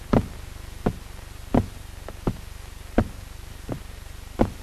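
Repeated heavy thuds from men working out on the floor above, heard through the ceiling, about one every three-quarters of a second, a few followed by a lighter knock. A steady low hum runs underneath.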